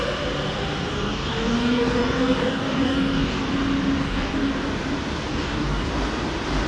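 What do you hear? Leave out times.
Madrid Metro Serie 8400 electric train moving through the station.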